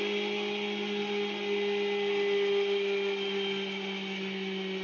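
Electric mixer grinder running steadily at full speed, its steel jar dry-grinding roasted flaxseed into powder.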